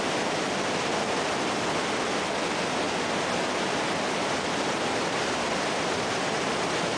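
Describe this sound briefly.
A mountain stream cascading over boulders: a steady, loud rush of water that does not change.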